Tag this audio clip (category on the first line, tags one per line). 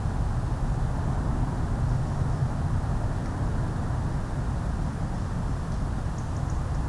Soundscapes > Nature
Dendrophone
weather-data
alice-holt-forest
raspberry-pi
natural-soundscape
modified-soundscape
phenological-recording
nature
sound-installation
soundscape
data-to-sound
artistic-intervention
field-recording